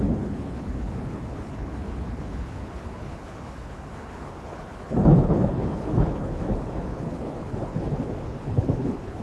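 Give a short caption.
Wind buffeting the camera's microphone.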